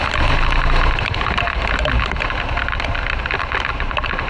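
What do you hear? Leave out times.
Raindrops ticking steadily on a motorcycle-mounted camera over a low rumble of wind and engine from the moving motorcycle.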